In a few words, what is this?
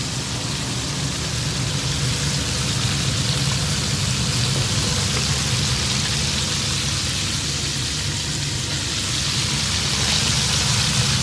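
frying chicken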